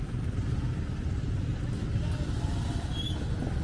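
Motorcycle and motorcycle-tricycle engines running close by on a busy market street, a steady low rumble, with faint voices near the end.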